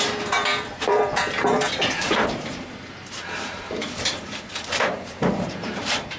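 A heavy steel girder being shoved and worked into a rough opening in a stone wall: irregular knocks and scrapes of steel on stone, some with a short metallic ring.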